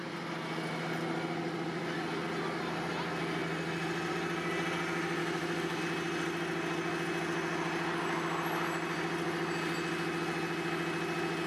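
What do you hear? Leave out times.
Vredo VT3306 self-propelled slurry applicator's diesel engine running at a steady speed.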